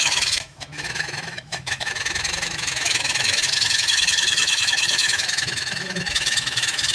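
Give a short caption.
A sharpening file rasping back and forth along the edge of a rusty curved steel blade, metal scraping on metal, as the edge is sharpened by hand. The filing goes on steadily, rising and falling in loudness.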